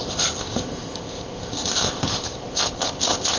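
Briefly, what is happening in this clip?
Kitchen knife chopping on a bamboo cutting board.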